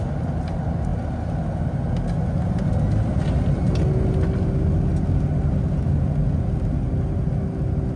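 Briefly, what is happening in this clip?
Boeing 757-232's Pratt & Whitney PW2037 turbofans at takeoff power, heard inside the cabin over the wing: loud, steady engine noise with a deep rumble.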